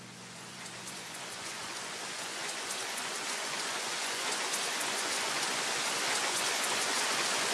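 Steady rain falling, with individual drops ticking through the hiss; it fades in gradually, growing louder throughout.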